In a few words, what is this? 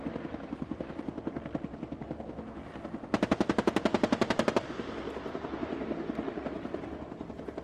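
helicopter cannon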